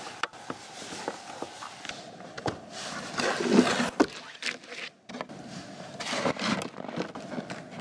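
Snow crunching and scraping in irregular bursts, with sharp crackling clicks. The sound drops out briefly about five seconds in.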